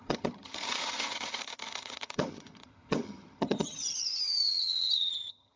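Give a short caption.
'Pure Intensity' multi-shot fireworks cake firing: a series of sharp bangs, with stretches of dense crackling.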